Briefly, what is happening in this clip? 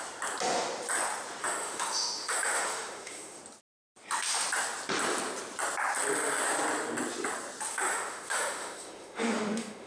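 Table tennis ball clicking back and forth off the bats and the DONIC table in rallies, with short pauses between points.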